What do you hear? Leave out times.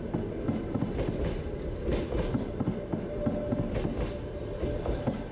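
Passenger train rolling along the track, its wheels clacking over the rail joints in a continuous run of clicks over a steady low rumble.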